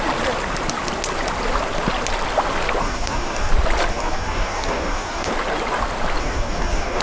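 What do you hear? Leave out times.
River water flowing steadily, with scattered sharp clicks and crackles over it.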